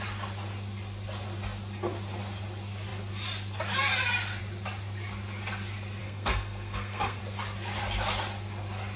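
A baby's brief high-pitched vocal sound about four seconds in, over a steady low hum, with scattered light knocks and clicks of handling around a high chair.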